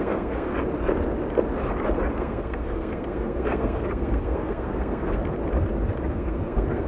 Jūrmala, Latvia, in the sand
hydrophones buried in the dunes' sand, near the roots of the grass
22 August, 19:40